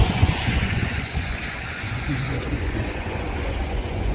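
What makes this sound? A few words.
wind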